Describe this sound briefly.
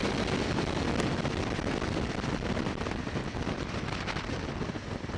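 Aprilia Tuono motorcycle engine at road speed, its note rising under acceleration several times, with heavy wind noise on the microphone.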